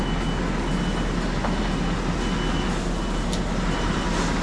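Scania V8 truck engine running steadily with a low, even rumble.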